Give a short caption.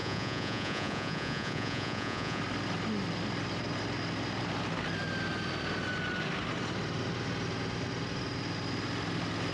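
Road traffic heard from a motorcycle ride: an engine running steadily with heavy vehicles such as trucks around, and high squealing tones that slide slowly down in pitch.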